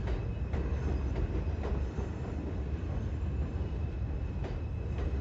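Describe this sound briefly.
R160 subway train running past on curved track: a steady heavy rumble of wheels on rail.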